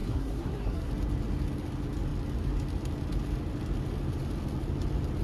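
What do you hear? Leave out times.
Car engine running steadily, heard from inside the cabin as a low, even rumble with a constant hum.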